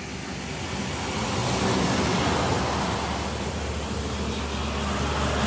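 A vehicle engine running steadily, growing louder about two seconds in.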